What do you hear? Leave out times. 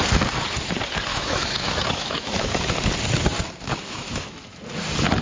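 Dry reed stems crackling and rustling as a person pushes through a dense reed bed, the stems brushing right against the microphone.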